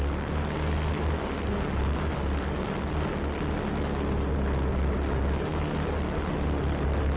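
CFMoto UForce 600 side-by-side's single-cylinder engine running steadily as the vehicle drives along, a loud low drone with the noise of the machine moving over rough ground.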